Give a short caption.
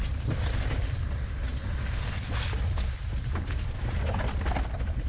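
Mountain bike ridden over rocky, leaf-strewn singletrack: a steady low rumble of wind and vibration on the bar-mounted microphone, with frequent knocks and rattles from the tyres and frame over rocks and roots.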